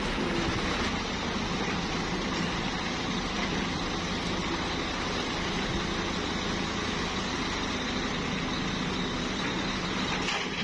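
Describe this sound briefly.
Heavy diesel machinery, a Cat 320B excavator and dump trucks, running steadily. Several sharp knocks cut through it.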